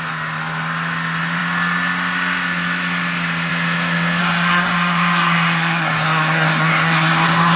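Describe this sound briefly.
Engine of a Suzuki SJ-series 4x4 pulling steadily in low gear up an off-road track, its pitch nearly constant.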